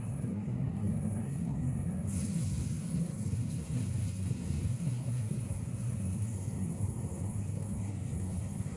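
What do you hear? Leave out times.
Passenger train running, heard from inside the carriage: a steady low rumble of the wheels on the track, with a thin high-pitched whine through about the first two-thirds.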